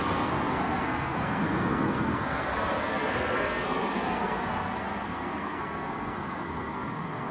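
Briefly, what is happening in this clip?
Jet noise from an EA-18G Growler's twin General Electric F414 turbofan engines as it flies past.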